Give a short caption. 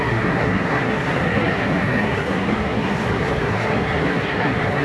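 Diesel locomotive running as it approaches slowly.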